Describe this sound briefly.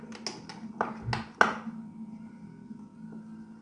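Kitchen utensils on dishes: a rustle and clatter.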